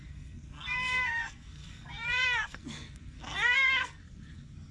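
A domestic cat meowing three times in greeting, each call about half a second long, rising and then falling in pitch, the third the loudest.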